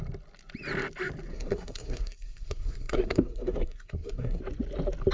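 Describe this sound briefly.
Water sloshing and gurgling around a swimming diver, dull and muffled as picked up by a camera in a waterproof housing, with scattered sharp knocks and clicks.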